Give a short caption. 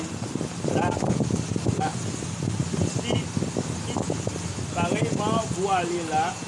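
Irregular sharp knocks of hands striking a palm tree trunk, with short bits of a voice between them.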